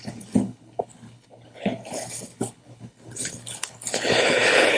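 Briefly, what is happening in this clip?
Scattered small clicks and rustles.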